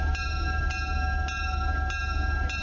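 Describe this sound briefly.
Diesel switcher locomotive USA 7751 gives a short horn blast.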